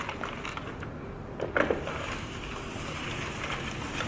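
Manual spinning broom pushed along a tile floor, its brushes turning with a steady whirring hiss, with a few sharp clicks about two seconds in as dry dog food bits and Cheeto pieces are swept up.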